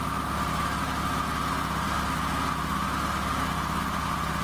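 Yamaha XT600E's air-cooled 600cc single-cylinder engine idling steadily with the choke pulled, just after a cold start from a jump starter on a flat battery.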